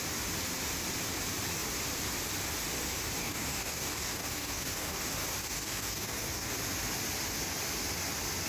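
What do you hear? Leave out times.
Loud, steady rush of a large waterfall's falling water, an even noise with no break.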